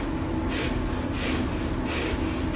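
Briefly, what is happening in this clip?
A woman doing rapid nasal 'dog breathing' with her mouth closed.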